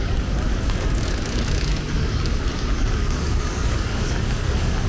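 Street ambience: traffic noise over a steady, unsteady low rumble typical of wind on the microphone.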